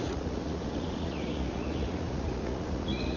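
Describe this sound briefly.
Outdoor ambience: small birds chirping on and off over a steady low background noise.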